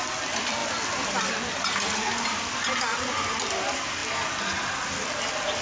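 Oysters and eggs sizzling in oil on a large round flat griddle. Metal spatulas scrape and click against the pan a few times.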